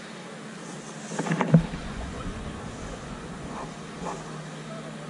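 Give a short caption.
Wind on the microphone and water around a plastic fishing kayak at sea.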